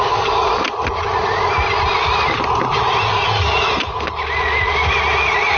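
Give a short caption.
A Huina RC dump truck's small electric drive motor and gearbox whining, the pitch wavering up and down as the throttle changes.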